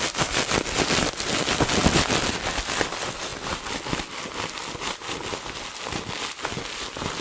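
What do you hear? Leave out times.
Plastic packaging crinkled and crushed by hand right against the microphone, making a dense, fast crackle of many small pops.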